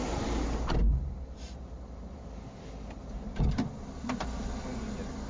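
Two heavy thumps of car doors being shut, about a second in and again near four seconds, followed by a pair of light clicks. After the first thump the outside hiss drops away.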